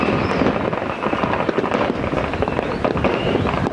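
Fireworks and firecrackers going off across the town: a dense, irregular run of pops and bangs, with no pause.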